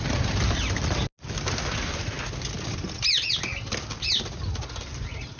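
Diamond doves flapping their wings as they flutter up inside an aviary, with the shade net rustling. The sound cuts off suddenly about a second in. Later come a few short, high-pitched bird calls, each a quick falling squeak.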